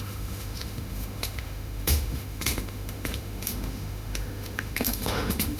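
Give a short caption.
Plastic Transformers action figure being handled and transformed, its parts clicking and snapping into place. Scattered sharp clicks.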